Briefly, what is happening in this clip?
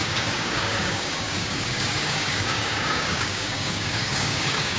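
Multi-row packing machine running.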